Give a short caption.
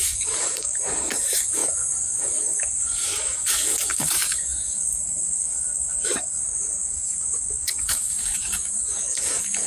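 Steady high-pitched chorus of insects.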